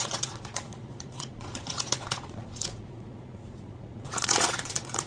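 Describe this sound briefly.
A foil Cheetos snack bag being pulled open and crinkled by hand.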